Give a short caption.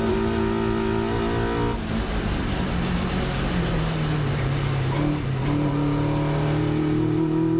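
Vauxhall Firenza special saloon race car's engine at racing speed, heard from inside the cabin.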